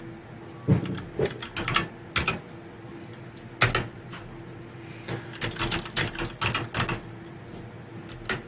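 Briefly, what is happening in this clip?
Typing on a computer keyboard: quick runs of keystrokes with short pauses between them, as shell commands are entered.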